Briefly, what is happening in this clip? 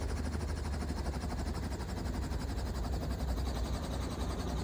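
Robinson R44 Raven I helicopter running on the ground, heard from inside the cabin: its six-cylinder Lycoming piston engine gives a steady low drone with rapid pulsing.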